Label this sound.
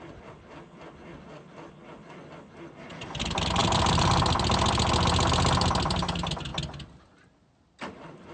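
diesel engine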